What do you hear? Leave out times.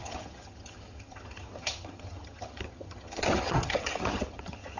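Cardboard boxes of 3D-printer filament spools being set down and stacked on a wooden table: scattered knocks and scrapes.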